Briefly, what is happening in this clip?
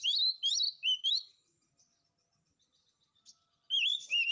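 Oriental magpie-robin (kacer) singing: two bursts of quick whistled notes that glide up and down in pitch, each opening with a few harsh clicky notes.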